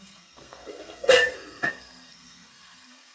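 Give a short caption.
A wooden stirring stick turns and beats thick dough in an aluminium pot.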